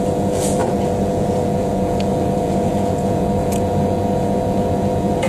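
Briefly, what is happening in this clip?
A steady mechanical hum made of several fixed tones, with a few sharp knocks.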